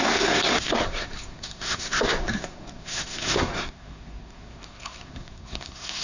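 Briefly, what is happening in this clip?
A whole potato-starch-coated chicken thigh frying in oil.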